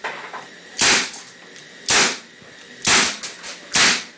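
A pistol fired in a slow string of single shots, about one a second: four sharp cracks, the third followed by a few fainter clicks.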